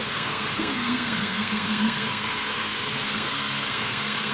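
Handheld hair dryer blowing steadily, a constant airy hiss, with a single sharp knock near the end.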